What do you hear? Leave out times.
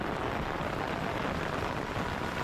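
Heavy rain pouring down steadily, a dense continuous hiss of falling water.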